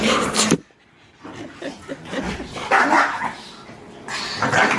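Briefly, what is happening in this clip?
Border Collie puppy and Cavalier King Charles spaniels in rough play, barking in several bursts.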